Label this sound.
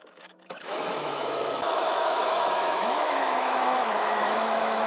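tractor engine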